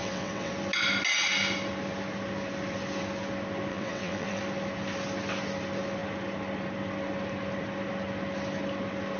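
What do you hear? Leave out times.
A long wooden spoon stirring and knocking in a large cooking pot.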